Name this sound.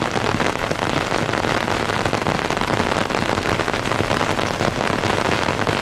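rain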